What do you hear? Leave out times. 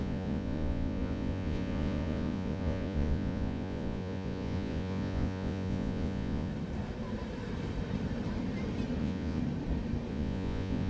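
Two Indian express trains running side by side on parallel tracks, heard from an open coach window: a steady rumble of steel wheels on rail with clickety-clack, as a train of red LHB coaches passes close alongside.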